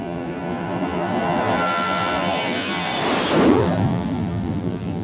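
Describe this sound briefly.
Dassault Falcon business jet's turbofan engines at take-off power.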